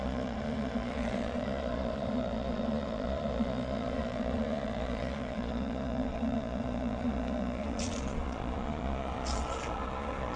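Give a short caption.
Grilla Silverbac pellet grill running at startup.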